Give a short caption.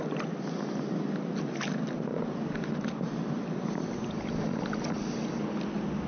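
River water sloshing and splashing around the legs of an angler wading in neoprene waders, with irregular small splashes.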